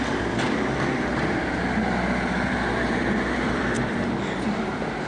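Street traffic noise with a motor vehicle engine running steadily close by; a minivan drives past near the end.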